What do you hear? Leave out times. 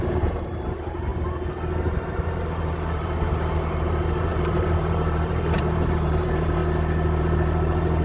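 Heavy engine of a machine with a dozer blade, running steadily, its note dipping and shifting a few times.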